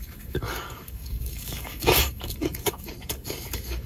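Biting into a fried chicken sandwich, the battered chicken crunching, then quiet chewing with the mouth closed, with scattered faint crackles and clicks.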